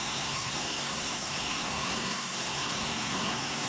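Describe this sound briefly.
Large vertical band sawmill running steadily: a constant mechanical drone with hiss that does not change in pitch or level.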